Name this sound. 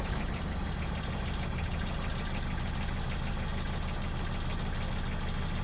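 vehicle engine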